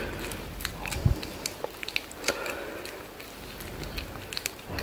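Cat licking a creamy paste treat from a squeeze tube: faint, irregular wet tongue clicks and small mouth sounds, with one soft low bump a little after a second in.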